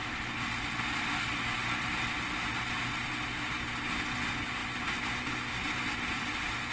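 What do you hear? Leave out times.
Motorcycle engine running steadily at cruising speed, heard from the bike itself along with a constant rush of wind and road noise.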